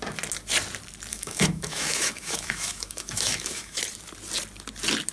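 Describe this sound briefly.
Hands stretching, folding and squeezing a large mass of thick, sticky slime, giving irregular clicks and pops as it is pulled apart and pressed.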